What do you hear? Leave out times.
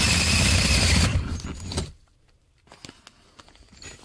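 Power drill spinning a hole saw through the ceiling to cut a light hole, running loud and steady.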